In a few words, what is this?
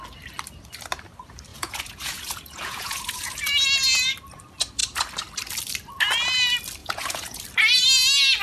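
cat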